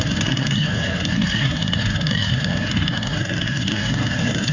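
Several small pit bike engines idling together at the starting gate, with short throttle blips whose revs fall away again every second or so.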